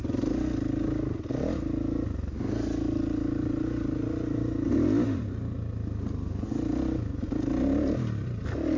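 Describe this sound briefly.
Dirt bike engine running under constantly changing throttle, its pitch rising and falling.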